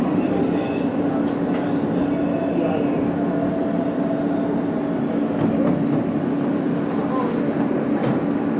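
Inside an Alstom R160 subway car rolling into a station: steady wheel-and-track rumble under a constant low motor hum, with a brief thin, high wheel squeal about two and a half seconds in.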